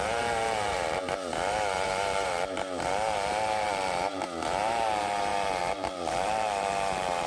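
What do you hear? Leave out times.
Large two-stroke chainsaw rip-cutting a soft meranti log lengthwise, the engine at full throttle under load.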